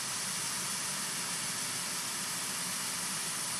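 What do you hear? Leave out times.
Grain cart auger unloading corn into a Richiger grain bagger, with the tractors' engines running steadily.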